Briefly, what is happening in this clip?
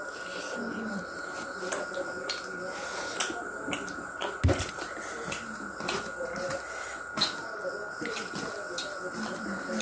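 Close-up eating by hand: chewing with mouth smacks and clicks, and scattered light clicks of fingers and food against steel plates.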